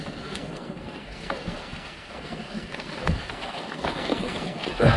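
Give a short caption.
Mountain bike descending a wet, muddy, rooty trail: tyres running through mud and over roots, the bike rattling with many small knocks, and wind rushing over the microphone.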